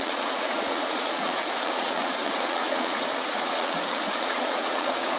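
Shallow, rocky river rushing over stones in riffles: a steady wash of water noise.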